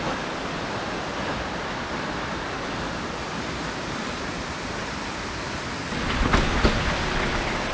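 Steady rushing noise of wind on the helmet-camera microphone and knobby tyres rolling over the trail as a mountain e-bike rides downhill. From about five and a half seconds in it gets louder, with several knocks over rougher ground.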